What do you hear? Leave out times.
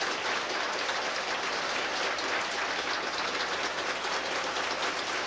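Large indoor crowd applauding, a dense, steady clapping of many hands that goes on without a break.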